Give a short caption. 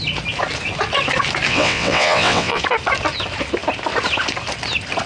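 A flock of backyard chickens, hens and a rooster, clucking with many short scattered calls while they forage and peck.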